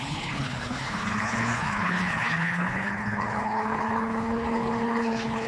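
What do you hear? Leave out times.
Two drift cars sliding sideways in tandem, engines held at high revs with tyres squealing and spinning through the corner.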